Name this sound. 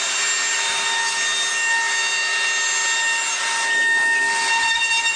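CNC milling machine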